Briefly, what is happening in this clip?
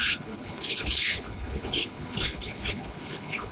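A person biting and chewing raw cucumber.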